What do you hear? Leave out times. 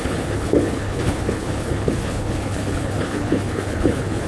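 Dry-erase marker writing on a whiteboard: faint, short scratches and taps of the tip as letters are formed, over a steady low hum.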